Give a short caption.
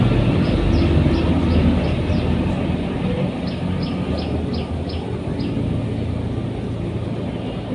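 Outdoor background.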